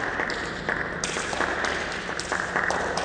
Neuss, Deutschland - museums island hombroich, tilapia sculpture
Inside the sculpture building named Tilapia by Katsuhito Nishikawa at museums island Hombroich. The sounds of claps and voices resonating in the concav ceiling reflecting concrete and metal structure.
soundmap d - social ambiences, topographic field recordings and art spaces